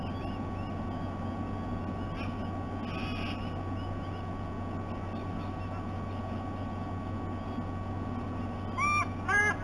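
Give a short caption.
White-bellied sea-eagle honking.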